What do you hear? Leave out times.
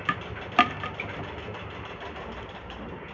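Plastic pop tube toy being bent and squeezed by hand.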